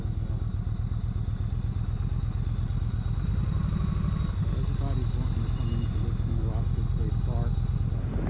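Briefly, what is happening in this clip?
Yamaha V-Star 1300's V-twin engine running steadily at road speed, heard from the rider's seat.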